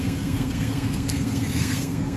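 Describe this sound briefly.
Fire engine's motor and pump running steadily while supplying the hose line.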